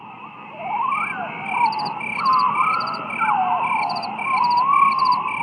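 Soundtrack of evenly repeating short chirps, about two to three a second, over warbling tones that glide up and down. The chirps come in about a second in.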